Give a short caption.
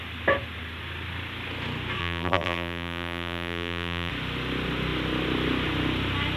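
12-inch table fan running: a steady rush of air over a low electric-motor hum.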